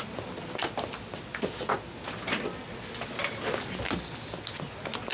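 Panini Mosaic chrome trading cards being flipped through by hand, giving a few sharp, irregular clicks and slides about a second or so apart as cards are moved through the stack.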